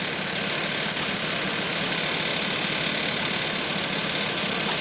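Vehicle engine running steadily close by, a continuous even rumble with hiss over it.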